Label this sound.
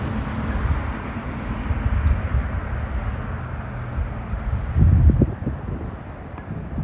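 car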